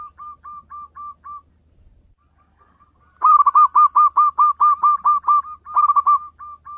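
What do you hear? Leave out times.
Zebra dove (local perkutut) singing: runs of rapid, staccato cooing notes, each run starting loud and trailing off softer.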